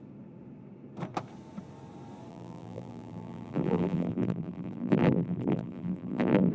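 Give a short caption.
Car cabin noise from a car rolling slowly on a snowy road, the engine and tyres giving a steady low hum.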